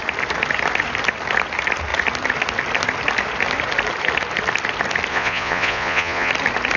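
Audience applauding steadily, a dense, even mass of handclaps.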